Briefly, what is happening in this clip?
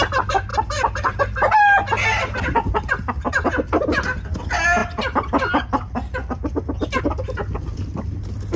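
Backyard chickens clucking and squawking.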